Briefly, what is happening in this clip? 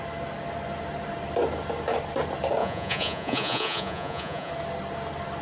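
Steady hum of an induction cooktop with a faint steady whine, broken by scattered clinks and knocks of a spoon and spatula against a nonstick wok and dishes.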